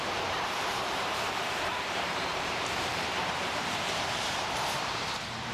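A steady, even rushing noise. About five seconds in, a vehicle engine's low hum comes in.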